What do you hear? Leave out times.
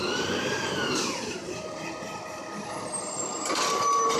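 Curbtender G4 automated side-loader garbage truck pulling up to the curb.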